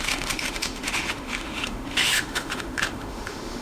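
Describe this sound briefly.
Clicks and rattles of a matchbox being picked up and handled.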